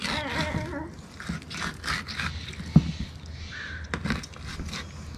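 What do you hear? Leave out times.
Fillet knife sliding and scraping between a lingcod fillet and its skin on a plastic cooler lid, skinning the fish: irregular soft scrapes and taps.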